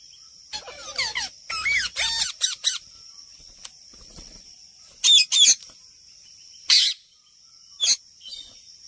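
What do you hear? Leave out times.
Several birds calling and chirping in irregular bursts, some calls sliding up and down in pitch, with short pauses between the bursts. A faint steady high tone runs underneath.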